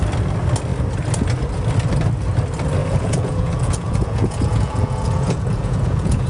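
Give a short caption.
Street traffic heard from a moving rickshaw: a steady low rumble of the ride.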